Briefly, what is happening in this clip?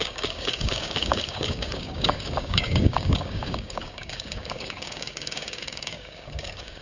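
A player moving through tall grass into cover: rustling and footsteps with handling knocks from gear.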